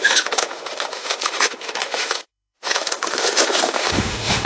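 Scissors cutting along the packing tape and flaps of a cardboard box, with crackling and crinkling of tape and cardboard in quick irregular clicks. The sound drops out completely for a moment about halfway through.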